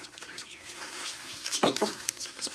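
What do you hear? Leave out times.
Shredded-paper nest bedding rustling and crackling as hands sort budgie eggs in a nest box, with budgie chirps among the rustles.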